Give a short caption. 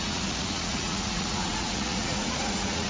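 Steady rushing noise of a train with a faint low hum.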